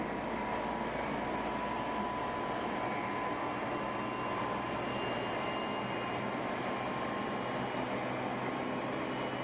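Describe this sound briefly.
Meitetsu 3100 series electric train running: a steady rumble of wheels on rail, with the traction motors' whine rising slowly in pitch as the train gains speed.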